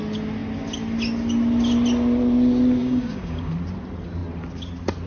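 A motor vehicle's engine nearby, steadily rising in pitch and growing louder for about three seconds, then dropping in pitch. A single sharp knock near the end.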